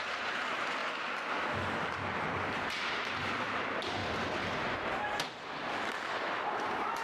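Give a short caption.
Ice hockey play: skates scraping the ice under a steady din, with several sharp clacks of sticks and puck.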